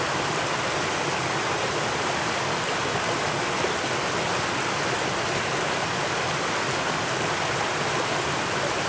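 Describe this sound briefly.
Small creek rushing steadily over a low drop.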